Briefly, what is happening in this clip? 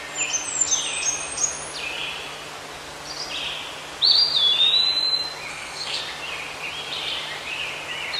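Several birds singing and chirping.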